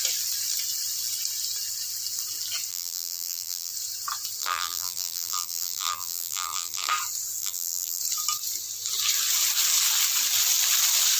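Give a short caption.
Chopped garlic, shallots and chillies sizzling in hot oil in a metal wok, sautéed until fragrant, while a metal spatula stirs them, clinking and scraping against the pan in short quick strokes.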